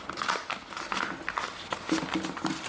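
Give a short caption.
Paper envelope being opened by hand: irregular crinkling and rustling of paper with scattered sharp crackles.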